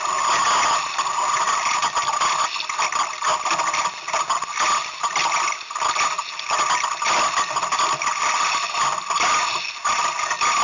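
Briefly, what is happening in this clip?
Strong wind buffeting the camera microphone, a continuous rush that flutters rapidly and dips now and then with the gusts.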